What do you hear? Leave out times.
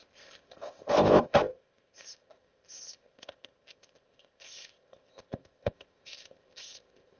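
Hand work on a power mixer's plastic handle and aluminium gear housing: scrapes, knocks and clicks of a screwdriver and of parts being handled on a wooden bench.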